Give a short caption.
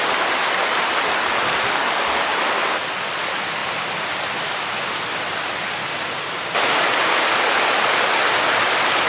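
Rushing water of a small rocky moorland stream tumbling over stones in little cascades, a steady close hiss.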